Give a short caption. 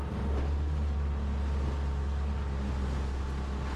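Small outboard motor running steadily, pushing an aluminium dinghy through the water with a steady low drone, water rushing past the hull.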